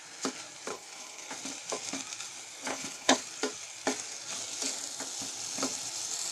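A spatula stirring and scraping raw rice as it fries in masala in a pressure cooker: irregular scrapes about once or twice a second over a faint sizzle.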